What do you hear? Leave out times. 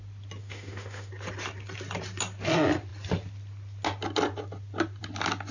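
Cardboard box and plastic vacuum cleaner tools being handled: irregular rustling, scraping and sharp clicks as the hose fitting is pushed into the hose port on the front of a Hoover Junior upright.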